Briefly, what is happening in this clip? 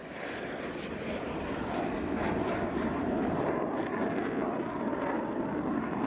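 Romanian F-16 Fighting Falcon's F100 turbofan jet engine at high power as the fighter flies a display pass: loud, steady jet noise.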